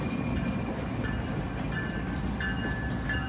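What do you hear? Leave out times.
Union Pacific diesel freight locomotives rumbling past.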